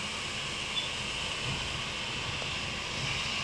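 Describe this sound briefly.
Steady cab noise of a Volvo heavy vehicle under way: engine and road noise as a low hum with a hiss.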